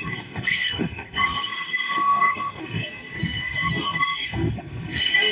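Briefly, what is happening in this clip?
Electric commuter train rolling slowly around a curve, its wheels squealing against the rails in long, high-pitched squeals that break off and start again, over the rumble of the wheels.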